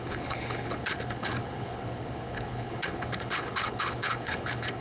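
Light clicks and scratches of fingers handling the red plastic housing of a Gentex Commander 3 horn strobe: a couple of single clicks, then a quicker run of them in the last two seconds, over a low steady hum.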